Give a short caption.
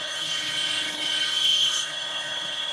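Table saw motor spinning up and running with a steady whine, swelling louder several times as narrow pine stock is fed through the blade.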